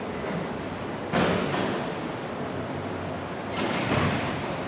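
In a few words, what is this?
basketball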